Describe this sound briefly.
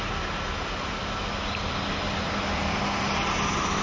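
Steady background rumble with a low hum.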